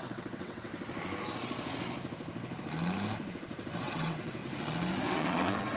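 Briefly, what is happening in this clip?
Nissan Patrol 4x4 engine running as the truck crawls through a deep mud rut, with repeated short revs rising in pitch.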